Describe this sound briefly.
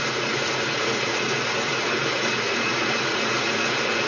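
Stand mixer running steadily, with a high whine, as it whips egg white protein powder and water toward stiff peaks. Parchment paper crinkles now and then as it is folded into a loaf pan.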